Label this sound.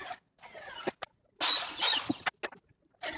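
electric drill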